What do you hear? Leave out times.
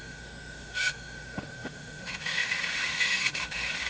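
A bench grinder's wire wheel runs with a steady motor hum and whine while scrubbing dirt and belt corrosion off the aluminum sheaves of an Arctic Cat roller secondary clutch.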